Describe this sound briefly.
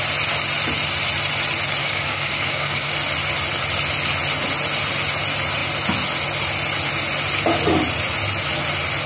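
Shrimp and onions sizzling in an enamelled wok, with the spatula scraping and knocking against the pan as they are stirred.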